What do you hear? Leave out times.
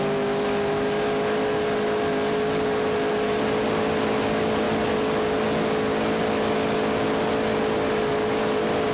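Inboard engine of a small open race boat running steadily at speed.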